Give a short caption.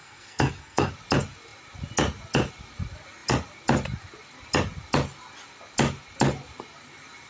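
Hammer striking repeatedly in quick runs of about three to five blows, with short pauses between runs, during woodwork.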